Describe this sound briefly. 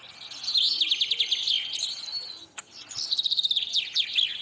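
Birdsong: busy high chirps and trills, phrase after phrase.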